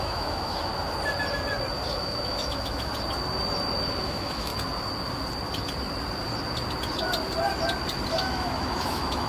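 A steady, high-pitched insect drone, like crickets or cicadas, with a few short, faint calls about half a second in and again around six and a half to seven and a half seconds in.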